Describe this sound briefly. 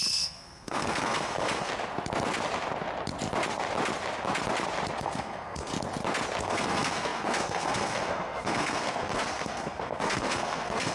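Weco Firefighter firework going off.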